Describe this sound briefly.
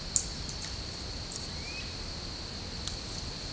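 Swamp ambience: a steady high-pitched insect trill.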